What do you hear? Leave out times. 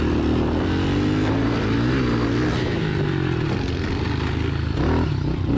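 Small single-cylinder four-stroke pit bike engine, a Honda CRF110, being ridden hard around a dirt track: its pitch repeatedly climbs under throttle and drops back through the gears and corners.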